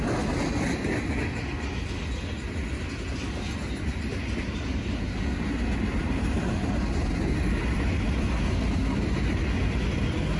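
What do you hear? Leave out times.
Freight cars of a passing train (tank cars and covered hoppers) rolling by, their steel wheels rumbling on the rails.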